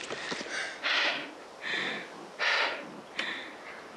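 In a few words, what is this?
breathing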